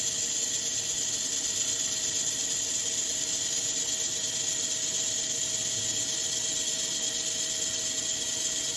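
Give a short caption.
A ductile iron roll being turned on a CNC lathe under flood coolant. The cut gives a steady, high-pitched whine with a few held tones.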